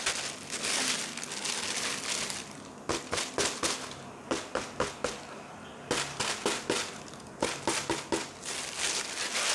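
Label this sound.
plastic bag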